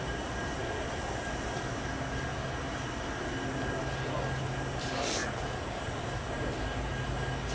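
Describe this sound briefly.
Idling EMD diesel-electric freight locomotives holding a steady low drone.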